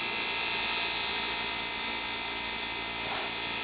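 Steam locomotive standing close by, giving off a steady hiss with an even high-pitched whine.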